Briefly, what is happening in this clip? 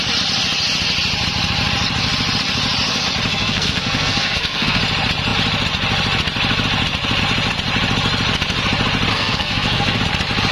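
Engine-driven table circular saw running steadily while its blade rips a green log lengthwise, a constant engine drone under the hiss of the cut, which swells and eases as the log is pushed through.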